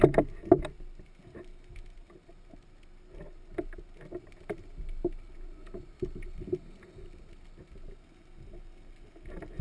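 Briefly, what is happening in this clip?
Sea water sloshing and splashing around an underwater camera as a spearfisher swims at the surface, with scattered sharp knocks and clicks.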